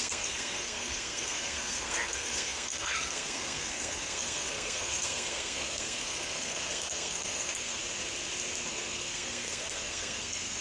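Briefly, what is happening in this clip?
First rain of a storm falling.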